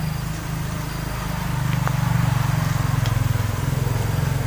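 A steady low hum that grows louder about two seconds in, with a few faint ticks over it.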